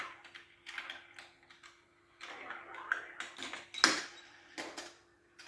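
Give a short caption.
Steel marbles rolling and clattering through a GraviTrax plastic marble run: runs of rattling and clicking as they roll along the rails and tracks, drop and knock into the plastic pieces, with short pauses between.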